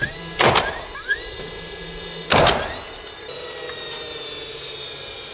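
DeWalt cordless coil roofing nailer driving nails into stone siding panels: its motor spins up with a short rising whine before each of two sharp shots about two seconds apart, the first followed quickly by a smaller rap. A faint high whine lingers afterwards.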